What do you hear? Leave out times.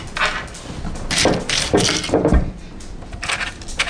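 Metal spoon scraping and clinking against a mixing bowl as it scoops sticky chocolate cornflake mixture, with the crackle of the coated flakes, in an irregular run of clinks and scrapes.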